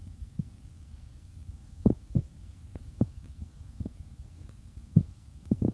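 Irregular dull knocks and taps on the work table while painting by hand with a brush, over a steady low hum. The loudest knocks come a little past one and a half seconds in, about five seconds in, and near the end.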